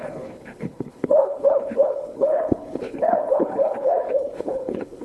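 Dogs barking over and over, about three barks a second.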